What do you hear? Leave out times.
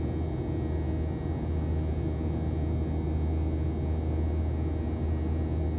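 Boeing 737-800's CFM56-7B turbofan engines and airflow heard inside the cabin beside the wing in flight: a steady low drone with several steady whining tones above it and no change in power.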